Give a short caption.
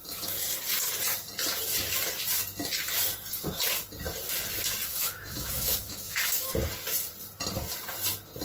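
Hand mixing wet bread dough in a glass bowl: faint, irregular squelches and soft taps.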